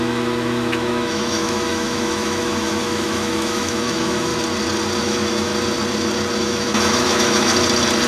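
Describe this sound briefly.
Vertical milling machine running, its roughing end mill cutting into a metal block: a steady motor hum under the noise of the cut.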